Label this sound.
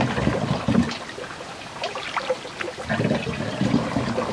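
pouring water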